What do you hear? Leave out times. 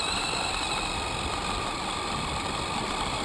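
Axial Exo RC buggy's Tekin 4600kV four-pole brushless motor on a 3S battery whining under throttle.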